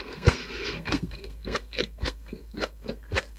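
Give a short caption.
Crispy bites and close-up chewing of a breadcrumb-coated Korean fried croquette.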